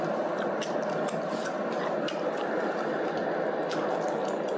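Broth boiling in an electric hot pot: a steady bubbling hiss with many scattered sharp pops and clicks.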